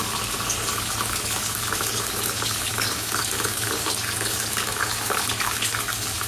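Boiling water pouring in a thin stream from a stainless steel kettle into a plastic measuring jug: a steady splashing that fills the jug.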